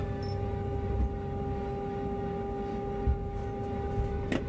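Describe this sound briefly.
Cabin sound of a bus on the move: a low engine and road rumble under a steady high whine.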